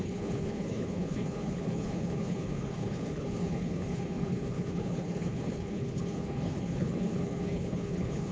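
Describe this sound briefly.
Cabin noise inside an Airbus A320-family airliner, heard from a window seat over the wing: the turbofan engines run steadily under a constant rush of air.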